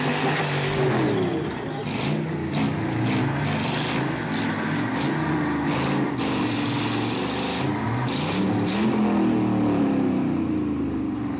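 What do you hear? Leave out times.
Several demolition-derby pickup truck engines revving hard, their pitch repeatedly rising and falling, with sharp bangs and crunches of trucks colliding.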